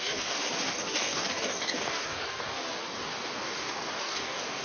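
Rushing floodwater, a steady noise of fast-moving water. About two seconds in it cuts abruptly to the slightly quieter, even hiss of heavy rain falling on a flooded street.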